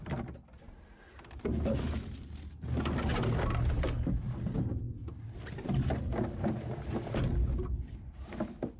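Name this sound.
handling objects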